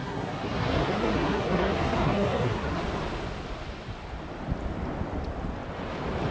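Sea waves breaking and washing up a sandy beach, in two swells of surf: the first builds to a peak about one to two seconds in and fades, the second rises near the end. A low rumble of wind on the microphone runs underneath.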